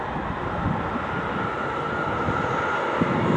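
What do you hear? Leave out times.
Locomotive-hauled passenger train passing, a continuous rushing wheel-on-rail noise.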